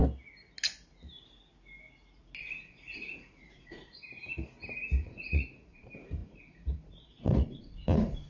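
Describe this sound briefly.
Sharp pops and taps of an embroidery needle punching through fabric stretched tight in a hoop.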